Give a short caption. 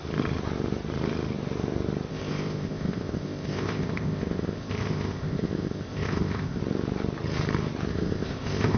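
Grey tabby cat purring softly and steadily while its head is stroked, a sign that it is content.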